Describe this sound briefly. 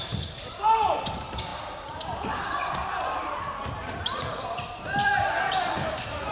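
Basketball game sound in a large hall: a ball bouncing on the hardwood court and players' and crowd voices.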